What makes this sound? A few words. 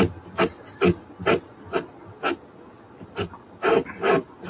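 pastel pencil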